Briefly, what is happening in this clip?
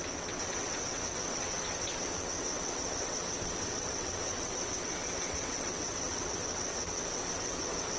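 Crickets trilling in one continuous, even, high-pitched drone.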